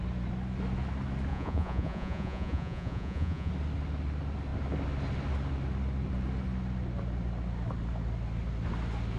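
Vehicle travelling at a steady speed: a constant engine drone under road and wind noise.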